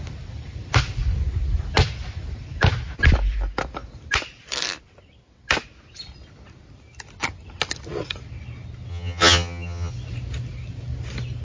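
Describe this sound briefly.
A tomahawk head wedged onto a makeshift stick handle, knocking against wood in a string of sharp, separate cracks at uneven intervals.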